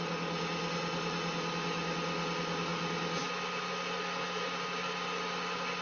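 Wood lathe motor running steadily as a paste-wax finish is buffed onto the spinning wooden turkey-call blank with a paper towel. A little before three and a half seconds in, the hum steps down slightly and the hiss quietens a little.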